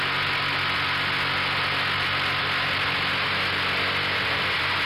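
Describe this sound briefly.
Motorcycle engine running at a steady cruising speed, its note holding nearly constant, under loud wind and road noise on the on-board microphone.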